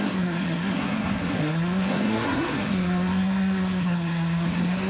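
Mercedes-Benz Unimog 404 engine working as the truck crawls through a muddy trench. The revs dip, climb to a peak about two and a half seconds in, then drop back to a steady run.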